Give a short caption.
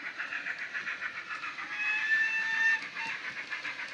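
DCC sound decoder in a Dapol 61XX Large Prairie model steam tank engine, playing the recorded exhaust of a GWR Large Prairie through the model's small speaker: rapid, even chuffs.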